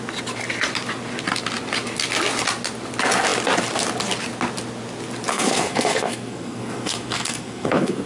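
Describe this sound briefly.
Foil card-pack wrapper and plastic wrap crinkling and tearing as trading-card packs are opened by hand: a run of irregular crackles with a few louder rips.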